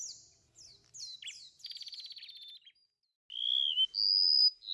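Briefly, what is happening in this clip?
Layered bird-lure recording of small songbirds, remetuk laut (golden-bellied gerygone), pleci (white-eye) and red-headed prenjak, singing over one another: quick runs of high, falling whistled notes and sharp chirps.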